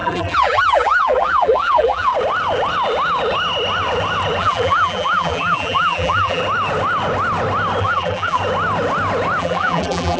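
Emergency vehicle siren in a fast yelp, its pitch rising and falling about two and a half times a second; it starts about half a second in and cuts off near the end, over crowd noise.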